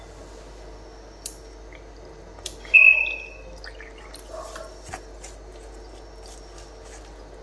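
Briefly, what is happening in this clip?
Wooden spoon knocking and scraping against a glass bowl as flour is stirred with a liquid, heard as scattered clicks and knocks.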